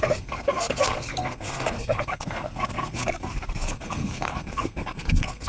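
Plastic weaving strip clicking and rubbing against bamboo slats as it is threaded and pulled through, with wavy squeaky whines over it and one sharp knock near the end.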